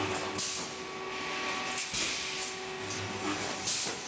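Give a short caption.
Automatic rebar mesh welding machine running through its cycle.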